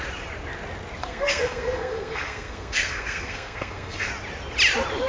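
Wild birds calling: short calls that slide downward in pitch, repeated several times, coming thicker near the end.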